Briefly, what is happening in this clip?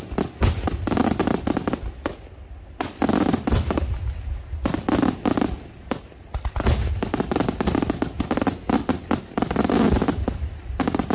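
Daytime aerial fireworks.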